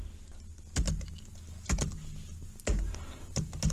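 Computer keyboard being typed on: a few irregular key clicks over a low steady hum.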